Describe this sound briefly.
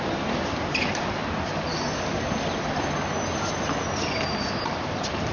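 Tennis ball struck by rackets during a practice rally: a few sharp pops.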